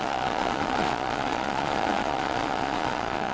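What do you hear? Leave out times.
SUNTON SE220 amphibious excavator's engine running steadily as the machine drives its pontoon tracks up steel loading ramps onto a truck trailer.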